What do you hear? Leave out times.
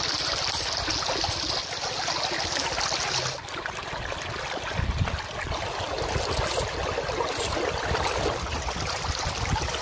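Shallow river water rushing over rocks, a steady wash with no tune or rhythm. The sound changes abruptly a few times where the level steps up or down.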